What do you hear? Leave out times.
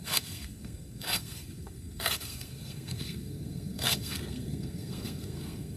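Shallots being cut and handled for a pot of rice: irregular sharp knife clicks and scrapes over a steady low rush.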